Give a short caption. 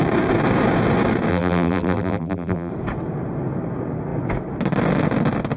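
Fireworks going off.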